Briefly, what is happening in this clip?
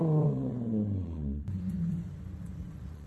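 Lexus IS 250's 2.5-litre V6 revving as the car backs out.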